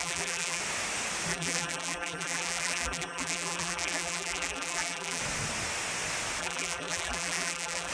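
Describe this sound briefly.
Heavy tropical downpour: a steady hiss of rain pouring onto the paved street, with water streaming across the ground.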